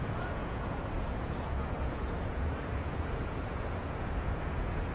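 Outdoor park ambience: small birds twittering high-pitched, pausing about halfway through and starting again near the end, over a low steady background rumble.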